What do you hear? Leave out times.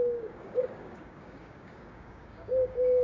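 A dove cooing.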